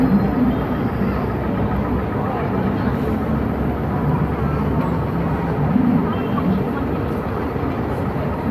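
Busy city-square ambience: a steady low rumble, as of traffic, with faint chatter of passers-by.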